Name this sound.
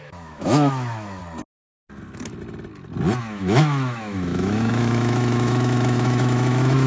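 dirt bike engine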